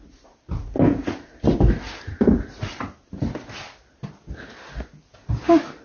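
A string of irregular knocks and thuds in a small bare room, about one every half second.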